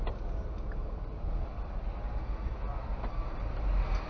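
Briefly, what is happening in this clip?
Car engine and road noise heard inside the cabin as the car rolls slowly forward, a steady low rumble.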